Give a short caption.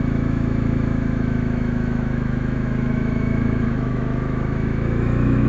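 Motorcycle engine running under way as it is ridden.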